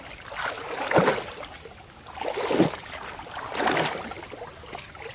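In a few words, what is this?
water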